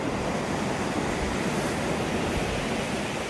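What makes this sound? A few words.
ocean waves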